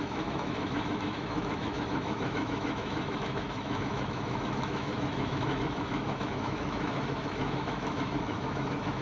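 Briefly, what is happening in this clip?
Metal lathe running steadily, turning a tractor's clutch and brake pedal shaft that has been built up with weld, the cutting tool machining it back to size. A steady hum with dense cutting noise over it.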